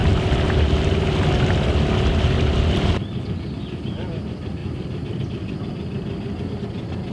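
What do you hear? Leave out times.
Small outboard motor on a wooden fishing boat running steadily under way.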